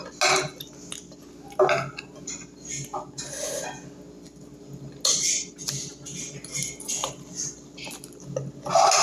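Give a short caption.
Close-up chewing and biting of fish eaten by hand: irregular wet mouth smacks and clicks, with occasional clinks of a fork against a glass dish. A steady low hum runs underneath.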